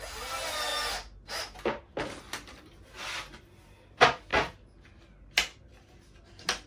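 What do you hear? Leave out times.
Cordless drill driving screws through metal hinges into a plywood panel.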